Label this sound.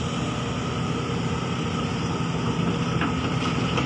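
diesel engine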